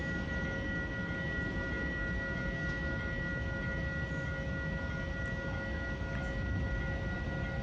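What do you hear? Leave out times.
Distant electric multiple-unit train approaching along the line.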